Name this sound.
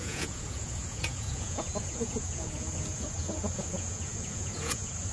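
knocking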